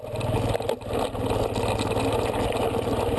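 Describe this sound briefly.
Mountain-bike riding noise picked up by a helmet camera: wind and rattle over gravel and dirt trail.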